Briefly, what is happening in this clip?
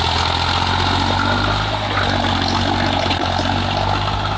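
Indo Farm 2035 DI 35 hp diesel tractor engine running steadily under load while its rotavator churns through a flooded paddy field.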